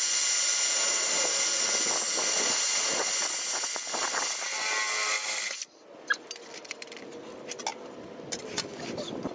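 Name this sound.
cordless drill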